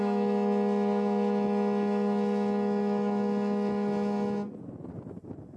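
A large passenger ferry's horn sounding one long, loud, steady blast in a chord of several notes. It cuts off abruptly about four and a half seconds in, leaving only a low background rumble.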